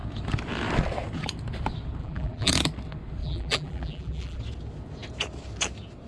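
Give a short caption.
Riding gloves being handled and pulled on: rustling fabric and scattered sharp clicks and scrapes.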